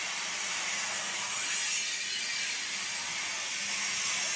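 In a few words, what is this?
freight train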